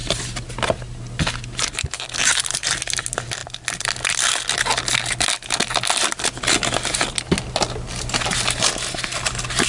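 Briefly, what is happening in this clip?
Trading cards and pack wrappers being handled.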